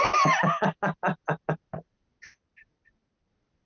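A man laughing hard: a loud opening burst, then a quick run of short 'ha' pulses, about six a second, that fade out about two seconds in.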